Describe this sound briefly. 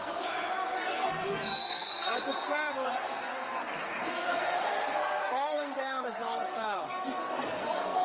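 A basketball bouncing on a gym floor amid many overlapping voices of players and spectators, all echoing in a large gymnasium.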